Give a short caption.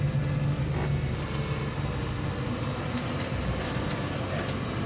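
A steady engine drone, changing in tone a few times.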